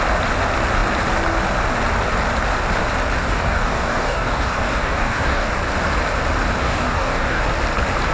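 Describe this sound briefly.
Many fountain jets splashing steadily into a water basin, a continuous even rush of falling water with a low rumble underneath.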